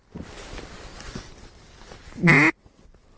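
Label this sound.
duck call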